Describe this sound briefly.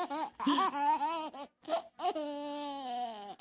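Baby laughing in several long bouts, each broken by a short pause for breath.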